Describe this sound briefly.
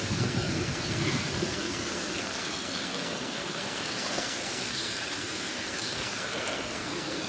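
Steady hiss of light rain falling outdoors.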